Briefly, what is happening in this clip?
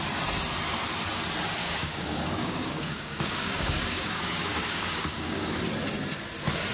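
Carpet-cleaning extraction wand running: a steady vacuum rush.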